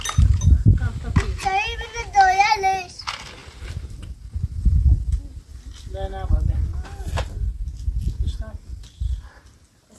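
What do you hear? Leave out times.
Livestock bleating, a few wavering calls and one long falling call, over low gusts of wind rumbling on the microphone.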